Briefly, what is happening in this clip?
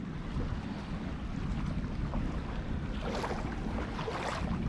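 Wind buffeting the microphone as a steady low rumble.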